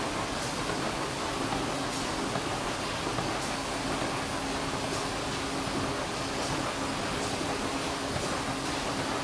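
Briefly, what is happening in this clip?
Automatic carton flexo printing, slotting and die-cutting machine running.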